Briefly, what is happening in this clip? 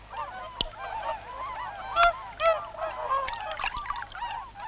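A flock of waterfowl calling continuously, many short calls overlapping.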